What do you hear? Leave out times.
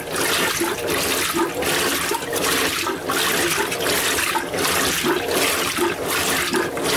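Mueller Energy 8 kg top-load washing machine agitating a small load in a low water level on its heavy-soil (Encardida) agitation.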